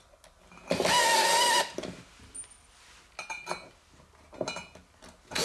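Cordless drill driving screws through a boat seat's swivel mounting plate into its plastic base: a whir lasting about a second, starting about a second in, and another starting near the end, with small clicks and knocks in between.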